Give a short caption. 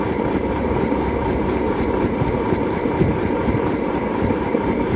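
SewMighty mini portable sewing machine running steadily as it stitches a seam through fabric, starting with back stitching to lock the thread.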